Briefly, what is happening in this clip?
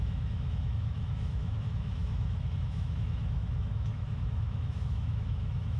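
Engine of a small passenger ferry boat running steadily under way, a constant low drone with water and wind noise over it.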